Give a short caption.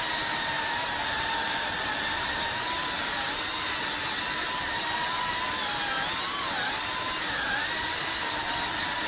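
FPV racing-quad motors and propellers whining steadily, the pitch dipping and rising as the throttle changes, recorded on the drone's onboard camera.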